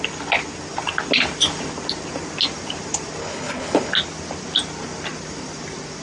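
A person chewing food with the mouth close to the microphone: a scattered run of soft wet mouth clicks and smacks that stops about five seconds in.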